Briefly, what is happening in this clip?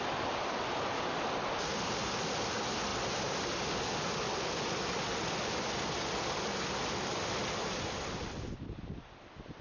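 Rushing water of a mountain creek, a loud, steady rush.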